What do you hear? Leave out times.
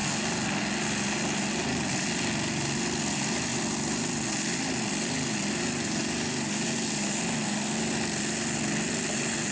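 Modified pulling tractor engine running hard under load as it drags the weight sled, its pitch wavering slightly.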